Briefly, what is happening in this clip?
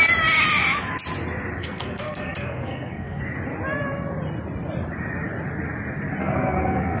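Stray cat meowing repeatedly at a person.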